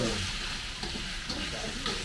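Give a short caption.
Cubed food frying in oil in a wok, a steady sizzle, while a metal spatula stirs it and knocks against the pan with a few sharp clicks.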